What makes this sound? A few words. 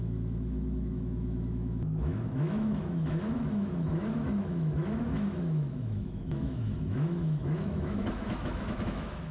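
car engine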